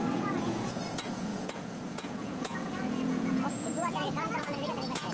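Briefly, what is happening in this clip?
Steel pliers working at the metal bush eye of a Corolla suspension arm, giving a few sharp metallic clicks and taps over steady workshop noise.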